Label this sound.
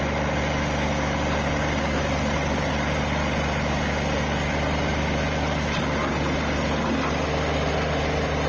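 tractor engine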